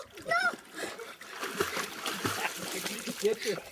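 A swimmer splashing in lake water, arms paddling at the surface as he swims up to a rocky edge. A child's high shout opens it.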